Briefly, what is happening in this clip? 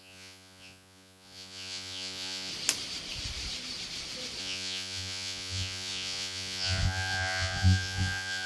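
Semolina grains hissing as they are shaken in a round sieve, with chickens clucking in the background.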